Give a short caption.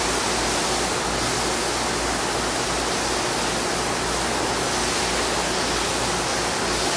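Steady, even hiss with a faint low hum: the running noise of a Klingelnberg P26 gear measuring machine and its room.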